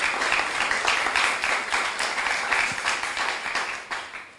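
Audience applauding, a dense patter of many people clapping that fades out about four seconds in.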